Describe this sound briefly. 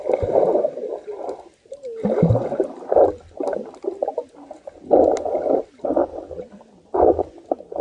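Water gurgling and rumbling as heard underwater, coming in irregular muffled bursts, with a few sharp knocks.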